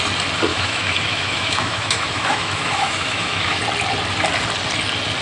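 Chicken legs sizzling steadily as they shallow-fry in hot oil in a nonstick pan, with a few sharp clicks of metal tongs as the pieces are turned.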